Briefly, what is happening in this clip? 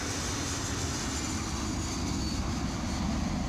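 Jet engines of an Airbus A340 airliner at takeoff thrust as it lifts off and climbs away: a loud, steady roar.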